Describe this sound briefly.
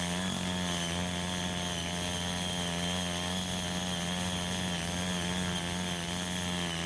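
Ching Yee CY80 mini cultivator's 5 HP engine running steadily under load while its rotary tines till the soil; the pitch wavers slightly.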